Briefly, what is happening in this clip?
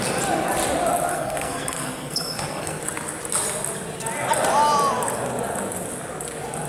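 A few sharp clicks of a table tennis ball struck by bats and bouncing on the table as a rally ends, over the murmur of voices in a large hall.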